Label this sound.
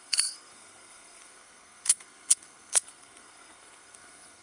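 lighter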